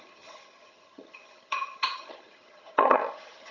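Wooden rolling pin working puff pastry dough on a floured wooden board, then knocked down onto the board: two sharp clacks about one and a half seconds in and a louder wooden knock near the end, with soft rubbing of dough between.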